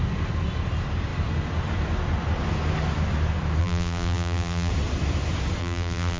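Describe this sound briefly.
Trials bicycle knocking against boulders as it hops and lands.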